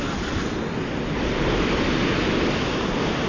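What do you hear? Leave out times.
Surf breaking and washing on the shore, with wind buffeting the microphone.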